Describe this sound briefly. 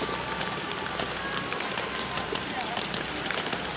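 A horse trotting on wet arena footing, its hoofbeats over a steady hiss of falling rain, with faint voices in the background.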